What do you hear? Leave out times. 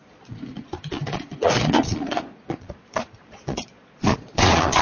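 Hand chisel scraping and paring wood out of a lock mortise in the edge of a wooden door, in a series of separate strokes of varying length.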